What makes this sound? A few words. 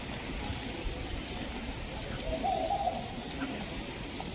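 cat eating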